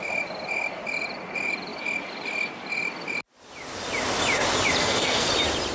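Crickets chirping steadily, about two chirps a second, cut off abruptly about three seconds in. After a moment of silence, a rush of noise swells and fades, with a few short falling chirps in it.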